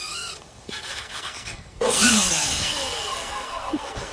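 A high-pitched small electric motor whine with several tones starts suddenly about two seconds in and falls steadily in pitch. Before it, an earlier wavering whine dies away about half a second in.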